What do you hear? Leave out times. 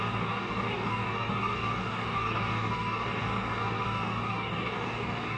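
Diesel engines of a JCB 3DX backhoe loader and a Mahindra 475 DI tractor running steadily while the backhoe arm works.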